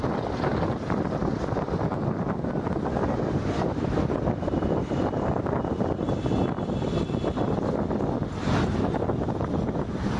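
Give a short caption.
Steady road and engine noise from a moving vehicle, with wind rushing over the microphone.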